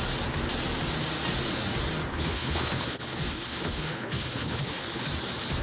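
Aerosol spray adhesive hissing from the can in passes about two seconds long, with short breaks between them.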